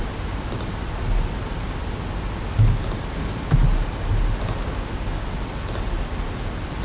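Several faint, scattered computer mouse clicks over near-silent room tone.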